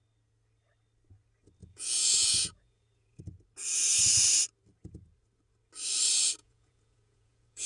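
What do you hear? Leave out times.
Barn owl nestlings giving four harsh, hissing begging calls, the food-begging 'snoring' of hungry owlets.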